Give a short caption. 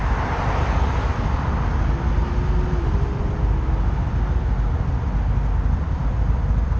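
Wind and road noise from a Harley-Davidson LiveWire electric motorcycle slowing down.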